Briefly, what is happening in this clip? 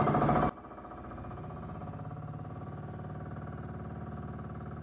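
Engine of a motorized outrigger boat (bangka) running steadily under way, a constant drone.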